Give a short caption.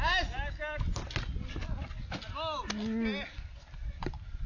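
Players shouting and calling to each other on a soccer pitch.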